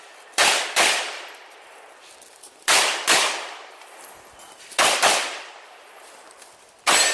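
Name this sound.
pistol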